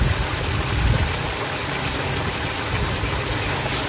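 Rainwater runoff pouring off a street gutter into a metal storm-drain grate: a steady rushing, splashing flow.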